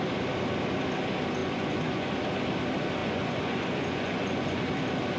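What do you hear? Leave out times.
Small rice mill machinery running: a loud, steady mechanical din of motors, belts and milling parts, with a faint steady hum underneath.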